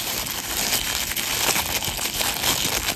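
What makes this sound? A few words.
wrapping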